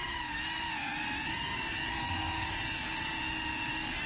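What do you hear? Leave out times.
Brushless motors and propellers of a GEPRC FPV quadcopter whining, heard close up from the onboard GoPro, the pitch wavering up and down as the throttle changes.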